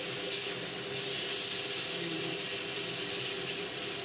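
Beef cubes sizzling in a wok as they are stirred and scraped with a wooden spatula, over a steady low machine hum.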